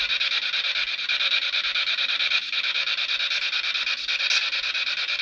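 SB-7 spirit box sweeping through radio stations: a steady hiss of static chopped into a rapid stutter, with a couple of brief dips.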